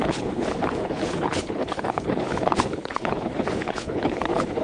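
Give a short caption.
Steady wind noise buffeting the microphone, with frequent short crunches and clicks of boots walking on thin lake ice.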